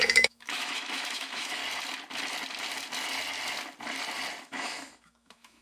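Cranberries clattering in the plastic bowl of a food processor, a dry rattling that comes in a few stretches and then cuts off abruptly near the end.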